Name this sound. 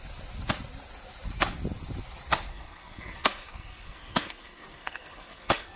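footsteps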